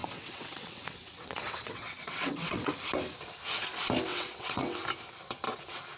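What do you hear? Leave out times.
Scattered knocks and taps against a wooden feed trough.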